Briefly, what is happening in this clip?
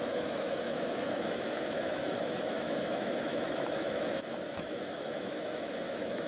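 EPIgas APSA-III remote-canister gas stove burner running at full flame with its valve opened all the way: a steady rushing roar of burning gas.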